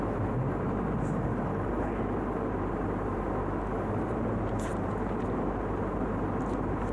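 Steady background noise, an even hum and hiss picked up by a headset microphone, with a brief soft rustle about four and a half seconds in.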